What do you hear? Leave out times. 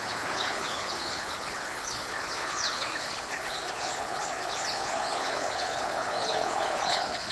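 Eurasian tree sparrows chirping, many short high chirps scattered throughout over steady background noise.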